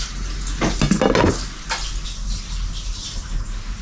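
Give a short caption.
Tableware being handled.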